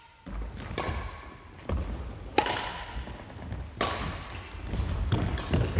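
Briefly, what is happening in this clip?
Badminton rally: racket strikes on the shuttlecock and players' footsteps thudding on a wooden gym floor, echoing in a large hall.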